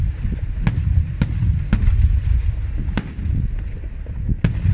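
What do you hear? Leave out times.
Daytime aerial fireworks shells bursting into smoke: a dense, irregular barrage of sharp bangs over a continuous low rumble.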